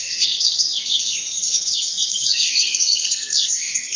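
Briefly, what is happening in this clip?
Morning birdsong.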